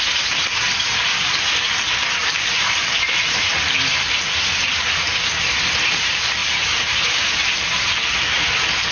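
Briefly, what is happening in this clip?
Ground-beef meatballs frying in a stainless steel skillet.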